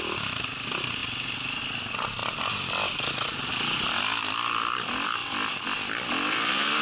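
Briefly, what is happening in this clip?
Enduro dirt bike engine heard close up from the rider's helmet, running continuously and revving up and down again and again as the bike is ridden over rough ground.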